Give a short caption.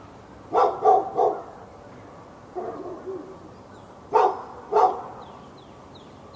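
A dog barking: single sharp barks and quick pairs or triples at irregular intervals.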